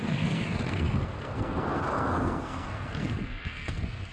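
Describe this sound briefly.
Wind buffeting the microphone over the rolling rumble of inline skate wheels (Revolver 80mm urethane) on rough asphalt, rising and falling with each stride.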